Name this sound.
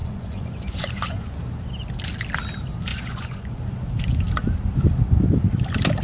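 water splashing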